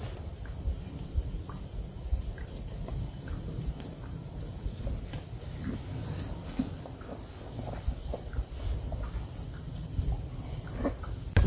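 Insects keep up a steady high-pitched chorus, with faint scattered clicks and a low rumble underneath. A louder low rumble comes in near the end.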